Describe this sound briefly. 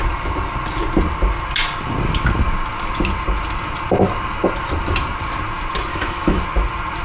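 Plastic spatula stirring vegetables in a non-stick saucepan on a gas hob, with scattered light knocks and scrapes against the pan over a faint steady hum.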